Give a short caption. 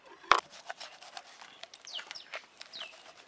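Knife blade scraping and slicing along the backbone of a large bhetki (barramundi) as a fillet is cut free, in many short rasping strokes.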